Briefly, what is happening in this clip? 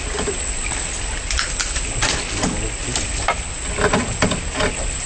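Knocks and bumps of rods, reel and landing net against a wooden fishing boat as a fish is reeled in and netted aboard.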